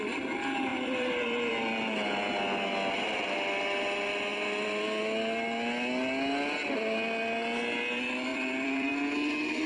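MV Agusta racing motorcycle engine revving up and down through the gears, the pitch rising between sharp drops at gear changes about three and six and a half seconds in. It is heard played back through a small screen speaker, with no deep bass.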